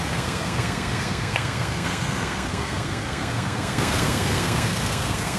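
Steady street ambience: an even hiss over a low traffic rumble, with no clear single event.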